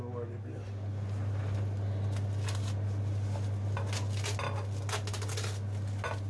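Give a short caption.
Scattered clinks and knocks of hard objects being handled, like dishes and cutlery, over a steady low hum.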